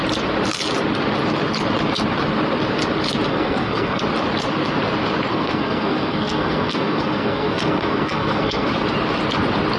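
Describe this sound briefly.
Close-miked eating sounds from a person eating rice and chicken curry by hand: wet chewing and mouth clicks, with fingers squelching and mixing rice on the plate.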